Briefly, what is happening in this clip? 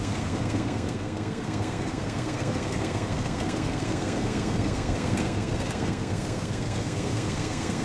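Passenger train car running along the track, heard from an open window: a steady rumble of wheels on rail with a few faint clicks.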